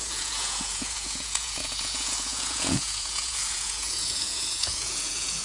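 Margarine-buttered bread sizzling steadily against the hot plate of an electric sandwich toaster, with a few faint ticks as ham is handled on top.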